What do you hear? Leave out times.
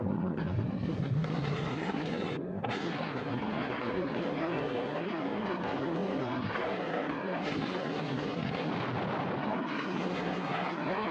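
Volcanic eruption.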